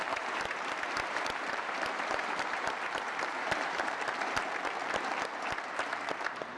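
A large audience applauding, a dense mass of many hands clapping that dies away near the end.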